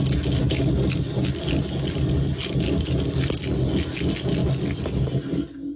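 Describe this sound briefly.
Mantic Hivemind fuzz pedal (a DOD Buzzbox clone), fed by a shaker box and with its knob turned to max, putting out a dense crackling harsh-noise fuzz over a low hum.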